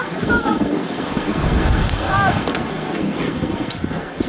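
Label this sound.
wind noise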